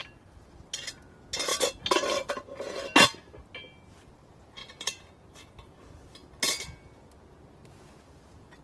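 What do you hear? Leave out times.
Cast iron Dutch oven and its lid clanking: a series of sharp metal-on-metal clinks and knocks as the lid is lifted off with a lid lifter and set back on the pot.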